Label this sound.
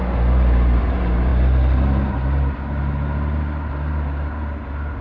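car engine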